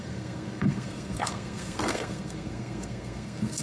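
A few light clicks and knocks as a plastic-cased sealed motorcycle battery and its small parts are handled on a desk, the loudest about a second in.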